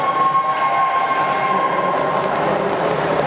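Steady echoing crowd and splashing noise in an indoor pool hall, with a single steady high tone held for about three seconds that stops abruptly partway through.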